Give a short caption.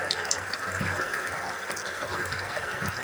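Steady rain falling, with water pouring off the edge of a roof and scattered drops tapping throughout.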